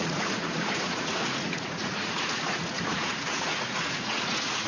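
Hail and rain falling on the ground and pavement: a steady hiss with many small, scattered ticks of hailstones landing.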